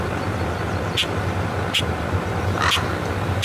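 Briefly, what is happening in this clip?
Birds calling in bushland.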